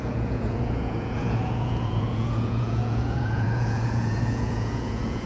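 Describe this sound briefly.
Electric train accelerating away.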